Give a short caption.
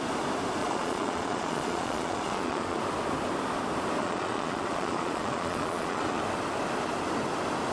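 Steady rushing of water flowing down a narrow concrete-lined canal.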